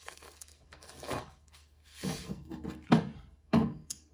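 Metal fuel pump and screwdriver handled on a steel workbench: a run of short knocks and scrapes, the two sharpest a little after three seconds in, as the screw holding a cork gasket is being started.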